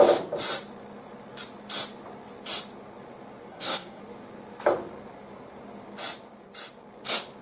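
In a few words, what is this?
aerosol spray can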